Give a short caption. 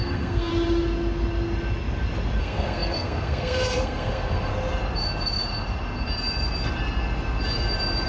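Diesel locomotive and railcars moving on the rails, a steady low rumble with high, wavering steel-wheel squeal.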